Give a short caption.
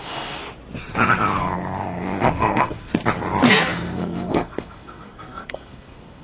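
A pug and a Siamese cat play-fighting, with growling and a few short pitched calls, one sliding downward.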